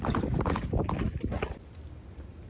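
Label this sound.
horse hooves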